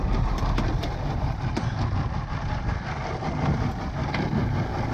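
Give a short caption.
Boat's outboard motor running steadily with a low rumble, under a haze of wind and water noise, with scattered light clicks as a hook and leader are handled on the deck.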